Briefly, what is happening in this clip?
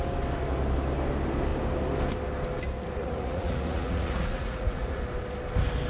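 Compact track loader with a forestry mulcher head running steadily, a held whine that wavers slightly in pitch over the low diesel rumble, with scattered cracks and snaps as the mulcher chews into brush.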